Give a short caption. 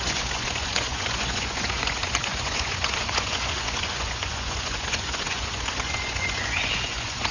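Light rain pattering steadily, a fine even patter of drops.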